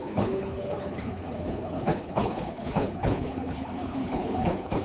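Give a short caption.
JR Central 383 series Limited Express electric train pulling out and gathering speed. Its motors give a slowly rising whine over a steady run of wheel clicks on the rail joints.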